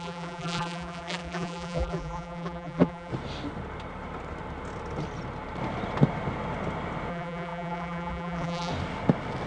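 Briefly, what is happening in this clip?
In-cabin road and engine noise of a BMW X5 with a six-cylinder diesel, driving on a wet lane.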